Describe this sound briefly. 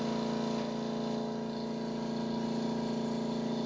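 Air compressor running steadily, a constant machine hum under the hiss of a hose-fed paint spray gun spraying paint.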